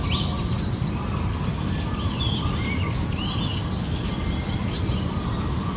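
Several small birds chirping in quick, high, short notes, some sweeping downward, over a steady low background rumble.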